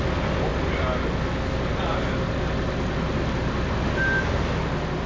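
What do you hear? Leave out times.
City bus running, heard from inside.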